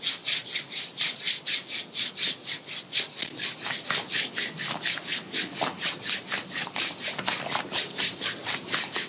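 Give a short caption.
Rubbing and scrubbing played as percussion.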